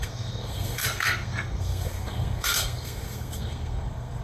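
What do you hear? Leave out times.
Sharp little clicks of small hardware being handled by hand, about six in all.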